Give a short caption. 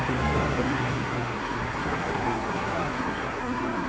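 Steady jet-engine roar from a taxiing Airbus A380.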